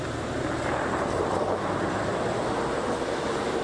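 Off-road SUV engines working under load with a dense, clattering rumble as one vehicle tows a stuck one up a rocky climb on a stretchy kinetic recovery strap.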